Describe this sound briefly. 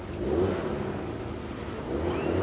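A motor engine droning low, swelling and fading in a few waves.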